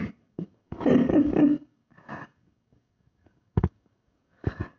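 A man's breathy mouth sounds and a short murmur as he tastes hot meat curry off a steel ladle, followed by two short clicks a little later.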